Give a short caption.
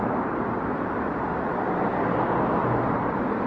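Road traffic passing.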